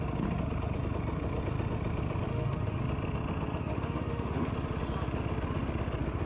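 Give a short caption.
Dirt bike engine running.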